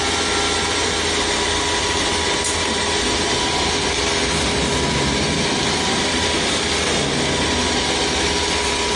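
CNC router spindle machining a wooden panel, with its dust extraction running: a steady mechanical noise with a constant hum, and one sharp click about two and a half seconds in.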